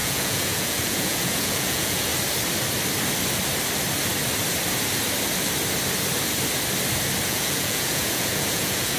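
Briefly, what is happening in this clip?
Steady rushing of a mountain stream: an even wash of flowing water with no changes.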